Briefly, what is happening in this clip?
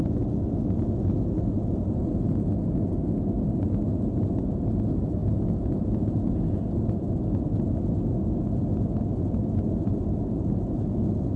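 Jet airliner cabin noise.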